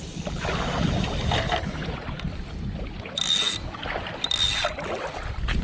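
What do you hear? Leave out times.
Wind rumbling on the microphone.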